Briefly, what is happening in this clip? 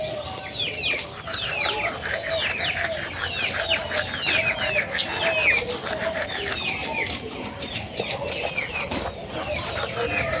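Birds calling: many short, quick falling chirps repeating throughout, over a lower wavering call that comes and goes.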